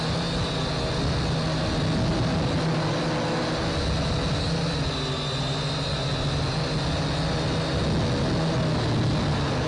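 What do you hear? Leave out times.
Global Drone X183 quadcopter's motors and propellers heard from its own on-board camera: a loud, steady high whine whose pitch wavers slightly as the motor speed changes, over a low rumble of wind on the microphone.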